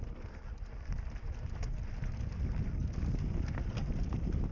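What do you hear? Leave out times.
Wind buffeting the microphone of a helmet camera on a mountain bike descending fast, with tyre noise and scattered rattling knocks as the bike runs over a rocky dirt trail.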